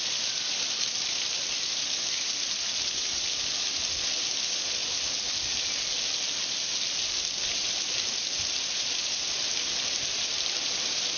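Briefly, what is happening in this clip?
Steady rain falling on pavement and tree leaves: an even, dense hiss.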